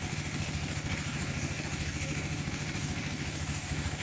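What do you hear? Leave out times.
Large sawmill band saw running steadily, its blade ripping lengthwise through a dry teak log.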